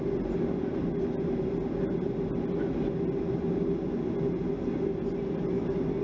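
Boeing 737-500 cabin noise on the ground: the CFM56-3 turbofans running at idle, heard through the fuselage as a steady rumble and drone.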